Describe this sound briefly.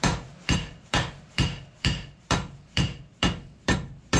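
Hammer blows on a bolt used as a rivet set, closing the rivets that hold a new lining on a tractor brake shoe clamped in a vice.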